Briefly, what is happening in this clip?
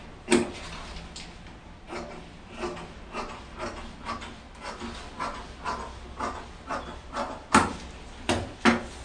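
Tailor's shears cutting through shirt fabric on a cutting table: a run of irregular crisp snips.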